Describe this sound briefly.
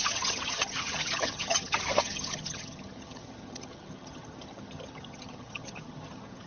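Rhodesian Ridgeback splashing as it wades into shallow river water.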